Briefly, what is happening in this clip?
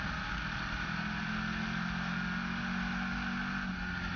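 SK Lite Modified race car's engine at racing speed, heard from inside the cockpit.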